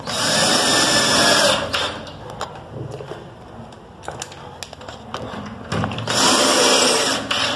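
Cordless drill-driver driving long screws into a particleboard bunk-bed frame, in two runs of about a second and a half each, with small knocks from handling the tool and screws in between.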